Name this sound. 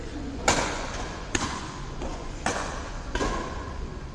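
badminton racket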